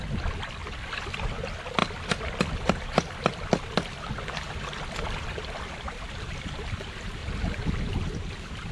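Storm water flowing and splashing through a drain outfall, with a run of sharp clicks a little over one and a half seconds in that lasts about two seconds.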